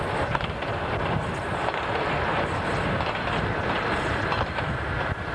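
Narrow-gauge diesel locomotive and its coaches running past at close range: a steady, loud engine noise mixed with the clatter of wheels on the rails.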